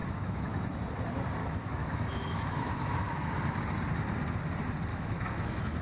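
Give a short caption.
Steady street traffic: motorcycle and auto-rickshaw engines and passing vehicles, with a few short horn toots.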